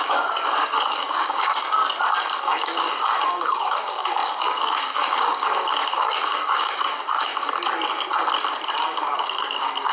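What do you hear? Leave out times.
Close mouth sounds of chewing dry cornstarch: a dense, continuous crackling and squeaky crunching as the powder is worked in the mouth.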